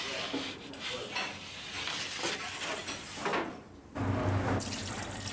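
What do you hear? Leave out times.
A metal pizza peel on a long wooden handle scrapes and rubs across the floor of a wood-fired oven.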